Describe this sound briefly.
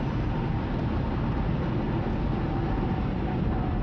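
Road and tyre noise of a Hyundai Kona Electric heard inside the cabin while driving, a dense low rushing with no engine note.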